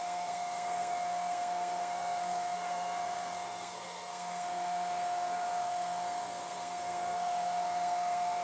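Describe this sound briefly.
Handheld hair dryer running continuously: a rush of blowing air with a steady whine, the level rising and falling a little as the dryer is turned about.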